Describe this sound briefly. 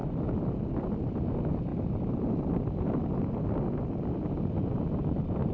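Steady wind buffeting on the microphone of a camera moving along a road, a loud, even rumble with no distinct engine note.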